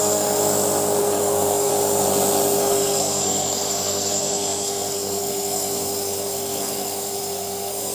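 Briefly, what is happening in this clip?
Electric 450-size RC helicopter spooling up.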